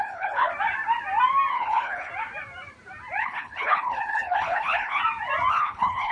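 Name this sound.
coyote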